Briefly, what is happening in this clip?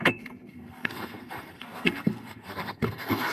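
Hand-handling noise of a part being refitted: irregular knocks, clicks and rustling.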